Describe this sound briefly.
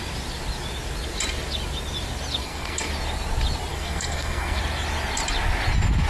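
Open-air rural ambience.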